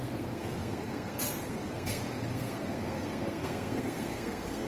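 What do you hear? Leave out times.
Steady low rumble of indoor background noise.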